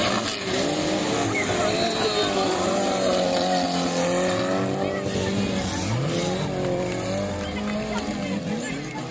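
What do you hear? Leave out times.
Engines of several small stock cars racing on a dirt track, revving hard, with their pitch repeatedly dropping and climbing again as the drivers lift off and accelerate through the corners.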